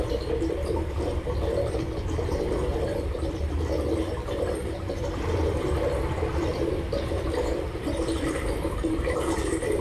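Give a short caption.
Amplified plant instrument played by hand through loudspeakers: a continuous rushing, rustling texture over a low rumble.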